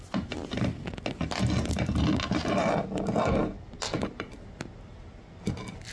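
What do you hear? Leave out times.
German shepherd puppy gnawing a moose antler: irregular scraping and clicking of teeth on the antler.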